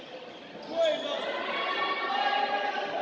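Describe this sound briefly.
Indoor basketball game with the ball bouncing on the court and players and onlookers shouting and talking, echoing in a large hall.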